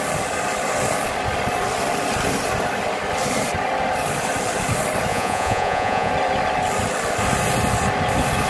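Wood lathe motor running with a steady hum while a hand-held pad is pressed against the spinning wooden bowl, making a hissing rub that comes and goes in strokes of about a second.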